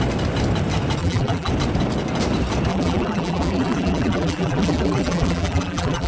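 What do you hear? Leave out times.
Komatsu PC400 excavator's diesel engine running under load while its Xcentric Ripper XR40, a hydraulic eccentric impact ripper, hammers into limestone with a rapid, irregular rattle of knocks and rock breaking.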